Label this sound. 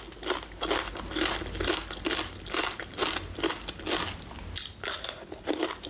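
chewing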